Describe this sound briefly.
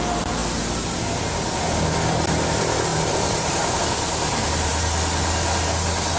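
Compressed-air siphon-feed paint spray gun hissing steadily as it sprays paint onto a steel chassis frame.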